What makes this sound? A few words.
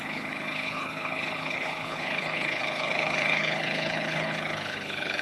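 model aircraft engine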